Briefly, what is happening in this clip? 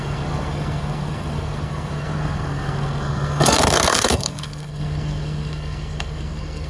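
A car's engine running at idle as the car creeps forward.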